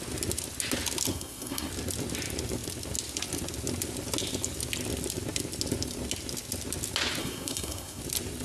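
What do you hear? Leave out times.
Crackling like a fire burning: irregular sharp pops over a low steady rumble.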